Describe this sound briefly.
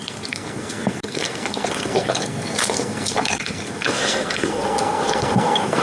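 Close-miked eating: chewing and biting with wet mouth noises and short sharp clicks of chopsticks and a spoon.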